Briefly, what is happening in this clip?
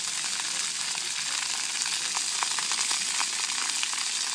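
Splash pad fountain jets spraying and water falling back onto wet concrete: a steady hiss with small crackling splashes throughout.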